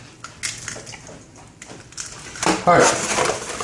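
Eggs being cracked by hand into a plastic measuring pitcher: a series of faint cracks and taps of shell.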